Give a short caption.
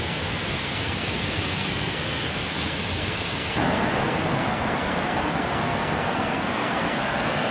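Waterfall pouring into a rock pool.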